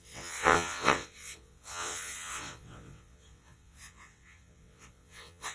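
A page of a paperback colouring book being turned by hand: a rustle of paper with two sharp flicks about half a second in, then a softer sliding swish, and a couple of light ticks near the end.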